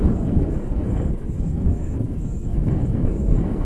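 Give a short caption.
Wind rushing over the camera microphone from a paraglider's airspeed in flight: a steady, loud low rumble of buffeting.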